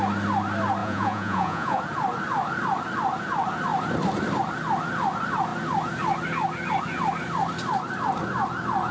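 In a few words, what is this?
siren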